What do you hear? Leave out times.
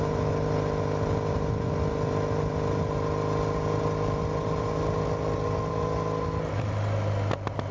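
Triumph Bonneville T214's 865 cc air-cooled parallel-twin running through an aftermarket TOGA exhaust, heard from the rider's seat while cruising at a steady speed.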